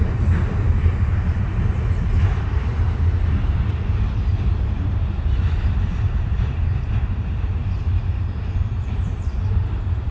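A freight train of loaded trash cars rumbling on the rails, the sound fading slowly as the last cars roll away down the track.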